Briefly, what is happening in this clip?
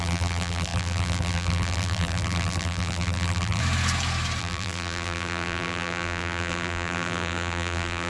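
Tractor diesel engine running steadily while driving a PTO-powered rotary hay machine.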